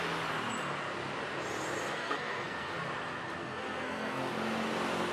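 Road traffic passing steadily, engine and tyre noise running continuously.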